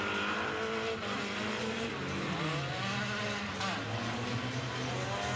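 Engines of several small hatchback banger racing cars running hard around an oval track. Their engine notes rise and fall as they rev and pass.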